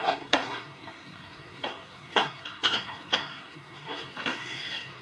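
Metal spoon stirring and scraping a thick, cooking milk-and-sugar mixture (palkova) around a nonstick frying pan, in a run of irregular scrapes and light clinks roughly every half second.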